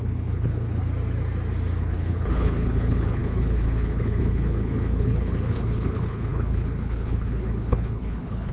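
A motor engine running steadily close by, a loud low rumble that grows a little louder about two seconds in and eases slightly near the end.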